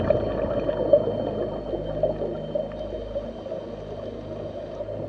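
Underwater bubbling and gurgling of water as sea lions swim and dive close past the microphone. Near the end, bird chirps come in.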